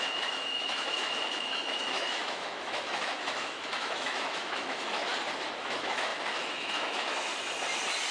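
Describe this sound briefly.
New York City Subway R160A cars rolling slowly past on elevated track: a steady rumble of steel wheels on rail with clicks at the rail joints.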